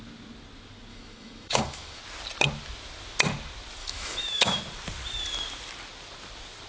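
Hatchet chopping into wood: four sharp strokes about a second apart, each with a short ring.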